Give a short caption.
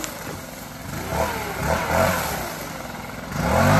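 Leaf blower running steadily at full throttle.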